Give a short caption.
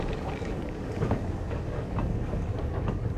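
BR Standard Class 2MT steam locomotive running light at low speed past the listener.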